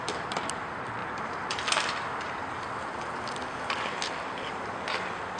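Inline roller hockey play: a steady rolling rink noise with several sharp clacks of sticks and puck, the loudest about one and a half seconds in.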